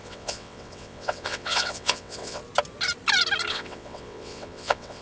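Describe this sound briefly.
Square-notch trowel scraping and spreading carpet adhesive across a drywall panel in repeated uneven strokes.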